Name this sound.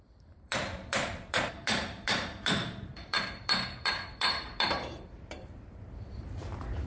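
hammer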